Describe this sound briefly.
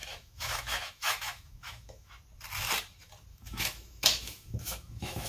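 Red-handled craft scissors cutting black construction paper: an irregular run of short snips.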